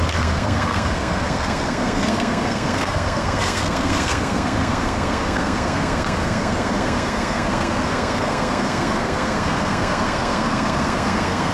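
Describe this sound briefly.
Steady rushing of a shallow river flowing over its stony bed.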